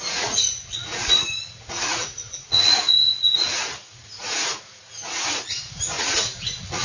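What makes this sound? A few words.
corn grater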